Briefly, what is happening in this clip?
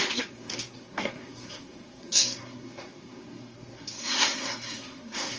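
Irregular clicks and knocks of small objects being handled and set down on a workbench.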